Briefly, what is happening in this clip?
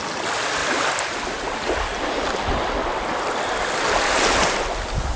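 Small waves washing up on a sandy beach in shallow water.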